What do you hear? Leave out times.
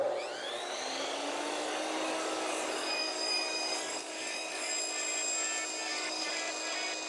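RIDGID compound miter saw cutting 4-inch PVC drain pipe.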